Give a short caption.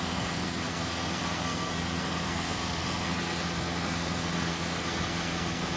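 Cabin noise of a small propeller airplane in flight: the engine and propeller drone at a steady pitch, with a constant rush of air behind it.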